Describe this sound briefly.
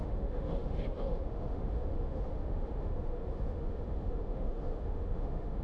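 Steady road noise from a car driving at highway speed, heard from inside the cabin: a constant low rumble of engine and tyres with a steady hum. Snatches of faint voices come and go over it.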